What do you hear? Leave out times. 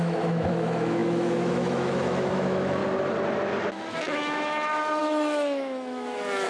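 Le Mans prototype race cars passing at speed, one after another. The engines change pitch through gear changes and drop in pitch as each car goes by.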